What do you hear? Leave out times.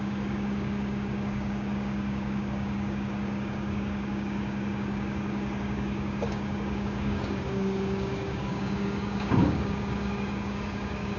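Front-load garbage truck's diesel engine revving up and held at a steady raised speed while the truck stands still, as when it drives the hydraulics.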